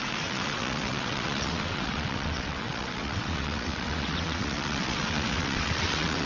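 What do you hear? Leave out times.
Steady rushing noise of wind on the microphone and surf on a beach, with gusty low rumbling.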